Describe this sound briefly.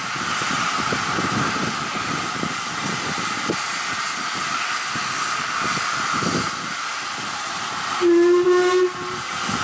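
LMS Stanier Black Five 4-6-0 steam locomotive hissing steam steadily.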